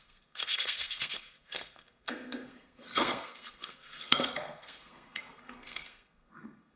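A few short strokes of fine sandpaper rubbing, then metal clinks and knocks as a steel bench vise and hand tools are handled. A sharp clink comes about four seconds in.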